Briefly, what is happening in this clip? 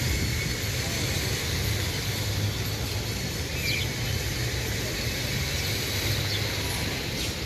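Water fountain: a steady rush of water spilling down a rock cascade into a pond, with a low, even rumble underneath.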